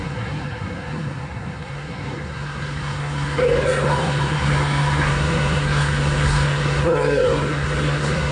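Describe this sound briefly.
Heavy log truck's diesel engine running under load with a steady low drone as the loaded truck crawls over a dirt track.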